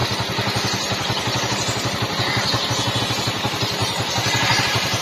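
A small engine running steadily nearby with a rapid, even putter.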